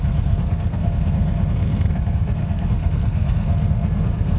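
Motorcycle engine idling steadily at close range, a low, even running sound.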